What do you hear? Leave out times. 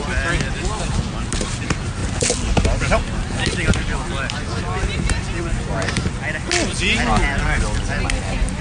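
A handful of sharp, single smacks of roundnet balls being struck.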